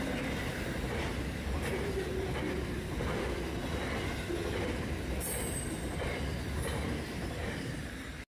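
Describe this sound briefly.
Freight train wagons passing close at speed: a steady rumble with the clatter of steel wheels over the rails.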